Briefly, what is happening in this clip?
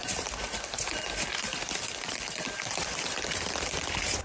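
Footsteps on a wet forest dirt trail with rain falling steadily on the surrounding trees.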